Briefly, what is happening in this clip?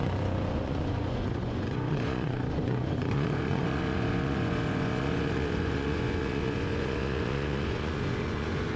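Nitro-burning 1948 Vincent 1000cc V-twin racing engine, heard close from the bike.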